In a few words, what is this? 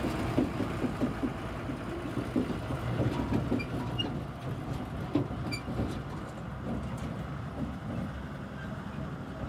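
truck engine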